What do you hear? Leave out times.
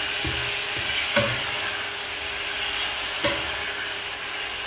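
Pork belly pieces sizzling in hot oil and browned sugar in a wok, stirred with a wooden spatula that scrapes and knocks against the pan a few times.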